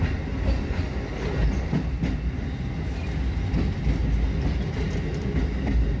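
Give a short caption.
Kotoden 1200-series electric train running along the track, heard from inside the cab: a steady low rumble of wheels on rail with occasional light clacks.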